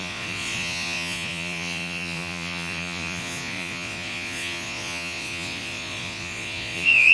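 Rose-ringed parakeet giving a short, loud warbling whistle near the end, over a steady background hiss.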